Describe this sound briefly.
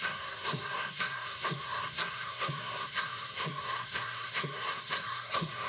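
Model Gothic beam engine running.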